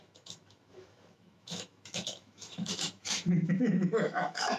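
A person's non-speech vocal sounds: a few breathy puffs, then loud voiced sounds from about three and a half seconds in.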